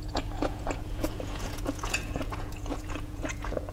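Close-up chewing of a crunchy oven-baked prawn in a panko and crushed-crisp coating, a fast, irregular crackle of crunches over a faint steady hum.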